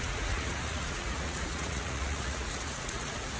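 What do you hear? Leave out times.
Heavy rain pouring steadily in a thunderstorm.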